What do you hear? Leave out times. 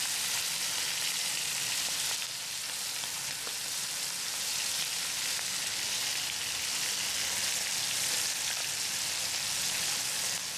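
Masala-coated prawns deep-frying in hot oil in a kadai: a steady, dense sizzle of bubbling oil.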